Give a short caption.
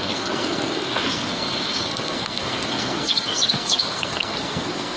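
Stones being set by hand into loose soil.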